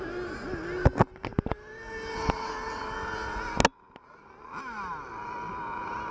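Small two-stroke engine of a radio-controlled model car running and revving, its pitch rising and falling, with a few sharp knocks about a second in. The sound cuts out abruptly about three and a half seconds in, then the engine comes back in, rising.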